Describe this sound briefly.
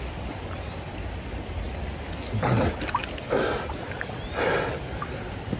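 Shallow forest stream water lapping around a man wading neck-deep.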